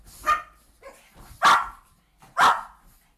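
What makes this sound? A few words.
dog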